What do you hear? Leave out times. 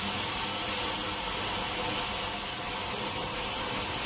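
Steam locomotive letting off steam: a steady, loud hiss that holds without a break.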